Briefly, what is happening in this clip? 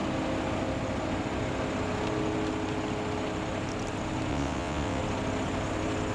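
Busy city street traffic: buses, trucks and cars running past, with a steady engine hum throughout.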